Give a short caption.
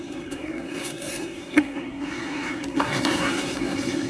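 Water splashing as a long-handled scoop net is swept through a concrete fish tank.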